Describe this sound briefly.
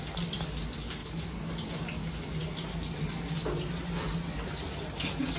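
Sliced onions sizzling and crackling in hot oil in a steel kadai.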